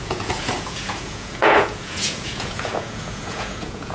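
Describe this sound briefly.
Handling of a microphone kit's product box: scattered taps and clicks, a few sharper knocks, and rubbing and scraping as the box is turned over and worked at.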